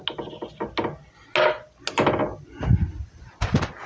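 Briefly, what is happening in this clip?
Handling of a JFJ Easy Pro disc repair machine: a string of separate plastic clicks and knocks as its lid is opened and a DVD is lifted out, with no motor running.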